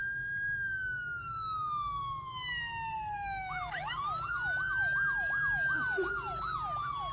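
Emergency-vehicle siren: one long wail that rises quickly and slowly falls, then a second wail with a fast up-and-down yelp sweeping about two or three times a second over it.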